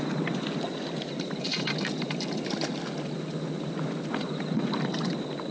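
Handling noise from a float-fishing rod being struck at night: a cluster of sharp clicks about two seconds in and one loud thump near five seconds, over a steady low outdoor rustle.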